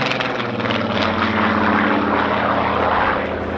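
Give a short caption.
Supermarine Spitfire PR XIX's Rolls-Royce Griffon V12 engine as the fighter makes a low pass.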